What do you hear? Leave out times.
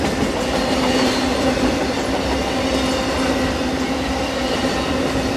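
A long string of Amtrak auto carrier cars rolling past: a steady rumble of steel wheels on rail with a constant ringing hum and some clickety-clack over the joints.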